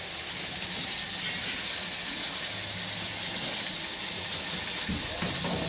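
Steady hissing of high gas burners under karahi pans, mixed with the boiling and sizzling of chicken karahi cooking in the open pans.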